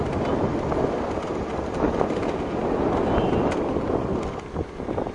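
Wind rushing over the microphone of a camera riding on a moving vehicle, with the ride's running and road noise underneath. It eases about four and a half seconds in.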